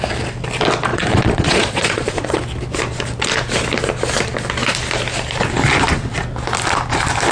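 Thin clear plastic bags of soft plastic fishing lures crinkling and rustling as they are handled and tucked into a tackle box, in irregular crackles with no steady rhythm. A faint steady low hum sits underneath.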